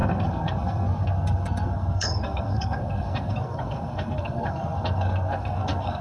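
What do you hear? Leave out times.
Hydraulic floor jack being pumped with a long handle to lift the rear of a car: light clicks of the pump strokes over a low hum.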